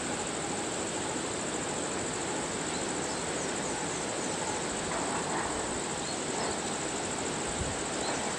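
Steady high-pitched insect drone over a constant outdoor hiss, with a few faint bird chirps and brief rustling of foliage from about four and a half seconds in.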